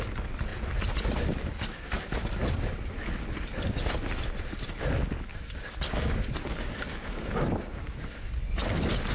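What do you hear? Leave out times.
Canyon Torque enduro mountain bike descending a rough dirt and rock trail at speed: a constant clatter and rattle of the bike and its knobby tyres over roots and stones, with frequent hard thumps as it takes hits.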